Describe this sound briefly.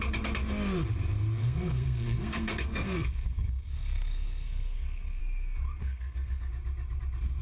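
Turbocharged Honda Civic engine idling, heard from inside the cabin.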